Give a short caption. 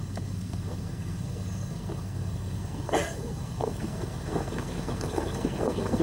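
Toyota Land Cruiser's engine running steadily at low revs as it crawls down a steep rocky track, with tyres crunching over stones and a few sharp knocks.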